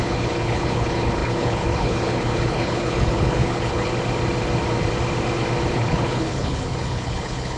Sound effects > Vehicles
Engine Ignition Outside
Car ignition during a windy day; Knocking and whines from the starter motor can be heard, along with initial engine revving. Recorded on the Samsung Galaxy Z Flip 3. Minor noise reduction has been applied in Audacity. The car used is a 2006 Mazda 6A.
automobile, car, car-exterior, engine, ignition, start